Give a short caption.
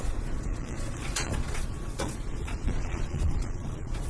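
Scattered light knocks, clicks and rustling of objects being handled close to the microphone, over a steady low hum.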